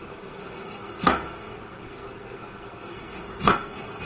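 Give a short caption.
Knife slicing a lemon into rounds on a wooden cutting board: a sharp knock of the blade meeting the board with each slice, about twenty in all, spaced unevenly.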